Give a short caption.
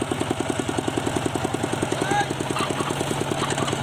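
Single-cylinder diesel engine of a two-wheel walking tractor running steadily, a rapid, even chug, while it hauls a trailer loaded with rice sheaves. A few short calls are heard faintly over it.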